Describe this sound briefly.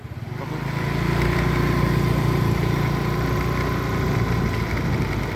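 Motor vehicle engine running steadily while driving along a road, with road and wind noise.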